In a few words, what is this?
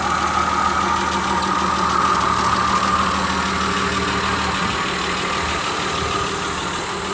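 diesel engine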